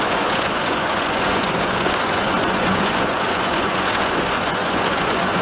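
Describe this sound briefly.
Steady heavy rain on a moving kei van, heard inside the cabin: rain on the windshield and roof mixed with tyres running on the wet road.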